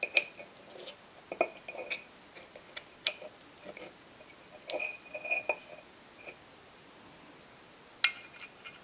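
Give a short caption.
Small metal clicks and clinks in irregular clusters, some with a brief ring: the metal parts and tiny screws of a V-twin engine model kit being handled and screwed in.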